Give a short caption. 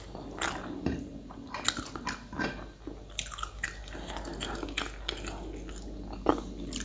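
Close-miked chewing and mouth sounds of a person eating rice and pork by hand, with sharp wet clicks now and then.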